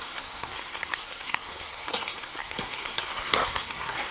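Hot mutton fat sizzling and crackling around the heated stones in a khorkhog pot, with scattered light clicks of metal tongs knocking against the stones and the pot.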